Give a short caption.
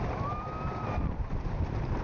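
Wind buffeting the microphone over the rumble of a wooden roller coaster train running on its track.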